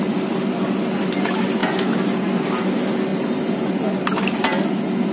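Mathri sizzling steadily as they deep-fry in hot oil in a large wok at medium heat, stirred with a metal slotted skimmer that clicks against the pan a few times.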